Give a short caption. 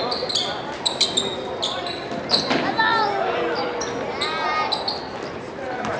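A basketball being dribbled and bounced on a hardwood gym floor, with sneakers squeaking, in a large echoing gym.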